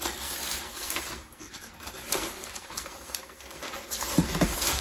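Plastic packaging crinkling and rustling as a bag is opened by hand, with a short louder low thump or two about four and a half seconds in.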